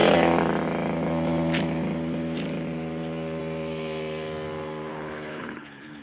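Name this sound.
vehicle engine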